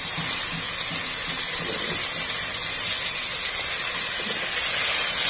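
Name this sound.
frying oil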